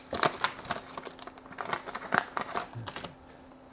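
Clear plastic bag crinkling and rustling in the hands as it is opened and a small circuit board is pulled out. The crackling is irregular and dies away a little after three seconds in.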